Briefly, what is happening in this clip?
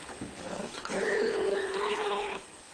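Cats meowing: two long drawn-out meows, a short one.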